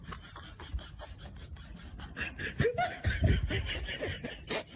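Snickering, giggling laughter in quick pulses, getting louder about two seconds in.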